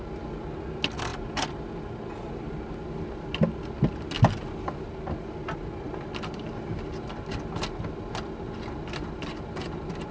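Scattered light clicks and taps of hand work on a Victron Lynx distributor and its 60 A fuse hardware, the strongest about three and a half seconds in, over a steady low hum.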